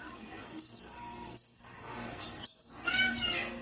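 Young mockingbirds giving short, loud, high-pitched begging calls, about four of them roughly a second apart, with a quick run of softer rising chirps just before the last.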